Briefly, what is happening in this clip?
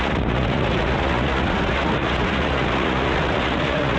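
Snowmobile engine running while riding, its pitch wavering up and down with the throttle, over a dense rushing noise. The recording is very loud and overdriven.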